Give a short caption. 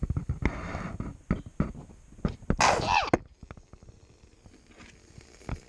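A plastic Heinz ketchup squeeze bottle held upside down, shaken and squeezed.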